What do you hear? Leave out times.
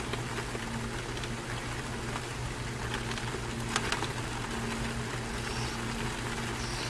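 Steady low engine hum, like a motor idling, with faint scattered ticks.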